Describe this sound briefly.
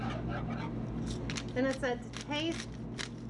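Wire whisk clicking and scraping against a metal saucepan as a milk-and-flour slurry is stirred into hot broth to make gravy.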